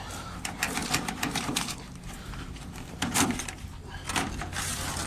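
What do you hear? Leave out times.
An engine running steadily at a low pitch, with irregular clattering knocks and scrapes over it.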